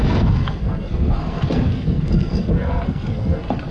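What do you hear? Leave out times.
Wind buffeting the microphone on an open bass boat, with water lapping against the hull.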